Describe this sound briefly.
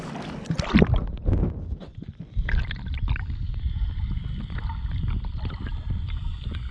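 Water splashing as a big red drum thrashes at the surface and swims off through shallow water.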